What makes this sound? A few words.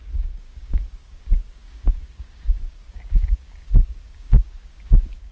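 footsteps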